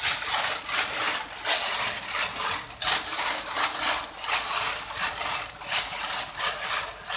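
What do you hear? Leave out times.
Tractor-driven turmeric polishing drum turning, the dried turmeric rhizomes tumbling inside it in a continuous dense rattle as their skins are rubbed off, with the New Holland 3230 tractor's engine running underneath.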